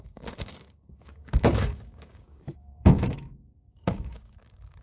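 Repair supplies (a roll of fiberglass cloth, plastic mixing cups and a can of epoxy resin) set down one after another on plastic sheeting: about five separate thunks with short quiet gaps between them.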